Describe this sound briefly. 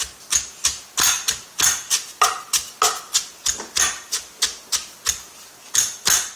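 Pestle pounding lemongrass, shallots and chillies to a paste in a large Lao mortar (khok and sak).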